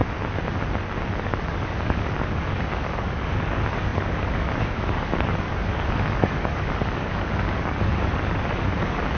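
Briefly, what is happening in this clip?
Steady hiss and crackle of an old 1930s film soundtrack, with a few faint clicks.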